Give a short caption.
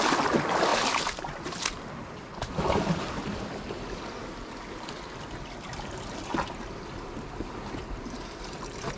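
Sea water washing and lapping against shore rocks, with scuffing footsteps and gear and clothing scraping on rock and rubbing close to the microphone.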